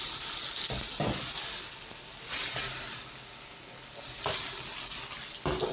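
Swordfish steaks sizzling in a preheated, lightly oiled stainless steel pan just after being laid in; the sizzle dies down over several seconds. A few short knocks come through it.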